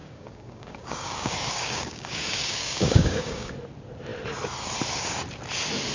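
Repeated hissing swishes, about one every one and a half seconds, from a person doing tuck-ins with their feet on a furniture slider, with a dull thump about two and a half seconds in.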